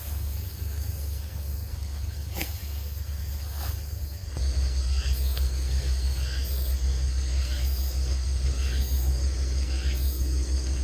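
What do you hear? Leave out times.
Summer insects buzzing steadily, with a low rumble underneath.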